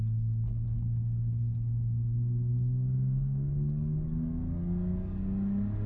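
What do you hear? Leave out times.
BMW E39's engine under hard acceleration through the gears.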